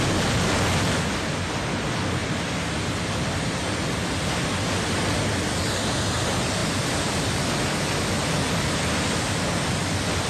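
Floodwater rushing in a swollen river and pouring over a weir, a loud, steady roar of water.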